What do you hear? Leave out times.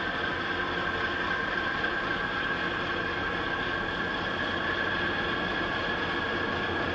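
Steady mechanical drone from a passing container ship's machinery, with several high whining tones held over a rumble.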